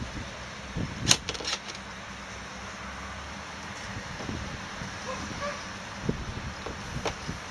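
A few light knocks and taps of hands on a scooter's plastic rear bodywork, the clearest about a second in, over a steady low rumble.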